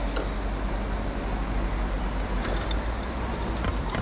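City street traffic noise: a steady wash of passing vehicles, with a few short clicks scattered through.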